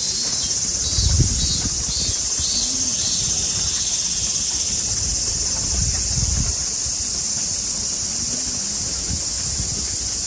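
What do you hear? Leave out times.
Summer cicada chorus: a steady high hiss that does not let up.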